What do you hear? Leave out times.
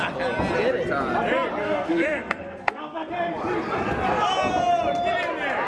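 Crowd of spectators talking and shouting over one another.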